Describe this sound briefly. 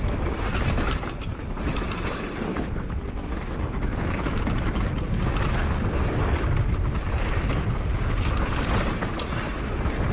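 Downhill mountain bike running fast over a rough, rocky trail: a heavy rumble of wind and tyres on the action camera's microphone, with constant clattering knocks of the bike over the bumps.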